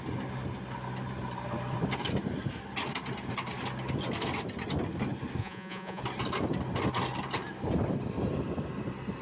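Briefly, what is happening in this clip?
JCB 3DX backhoe loader's diesel engine running steadily under working load as the backhoe digs, with irregular knocks and scrapes from the bucket working in stony soil.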